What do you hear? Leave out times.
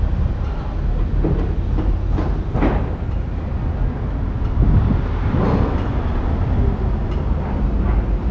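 A rail vehicle running: a steady low rumble with scattered clicks and knocks at irregular intervals.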